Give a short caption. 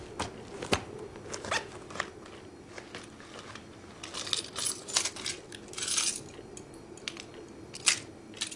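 A bunch of metal keys on a ring jingling and clinking as they are pulled out of a leather jacket, with soft rustling of the leather. Scattered small clicks throughout.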